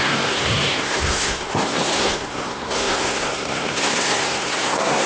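Dry tall grass and reed stems brushing and rustling against the camera and clothing as someone pushes through them, in uneven bursts.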